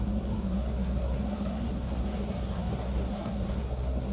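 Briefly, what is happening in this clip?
Mercedes Actros lorry's diesel engine running steadily at low road speed, heard from inside the cab as a low drone.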